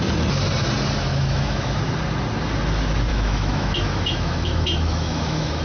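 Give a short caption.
Steady distant rumble of an Airbus A320's CFM56 jet engines as the airliner moves along the runway, swelling and easing slightly.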